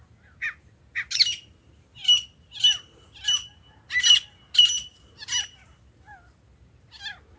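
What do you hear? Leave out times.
Grey francolin calling: a run of repeated notes that builds from faint into a loud, rapid string.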